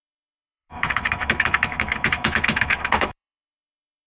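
Rapid keyboard-typing clicks, about eight a second, starting about a second in and stopping abruptly after about two and a half seconds.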